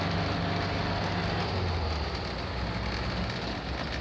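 Air-cooled flat-four engine of a VW T2 early-bay campervan running on the move, heard from inside the cabin with road noise. The engine note drops a little about two seconds in.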